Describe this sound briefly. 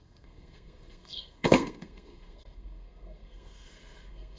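Scattered light metallic clicks and clinks of a ring spanner working on the terminal bolts of an electric scooter's lead-acid batteries.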